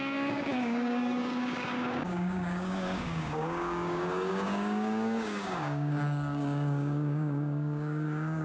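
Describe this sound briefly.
Fiat 127 Sport rally and hillclimb cars' small four-cylinder engines revving hard through the gears. The pitch climbs and drops sharply at each gear change and when lifting off for bends, with several cars heard in turn.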